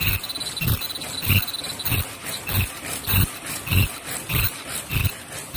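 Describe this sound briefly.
Fully automatic face mask production machine running.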